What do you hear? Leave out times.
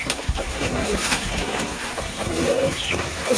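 Pond water splashing and dripping as a fine-mesh net holding fish fry is gathered up and lifted by hand in shallow muddy water. Birds chirp throughout.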